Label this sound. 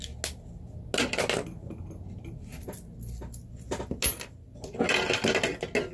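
metal parts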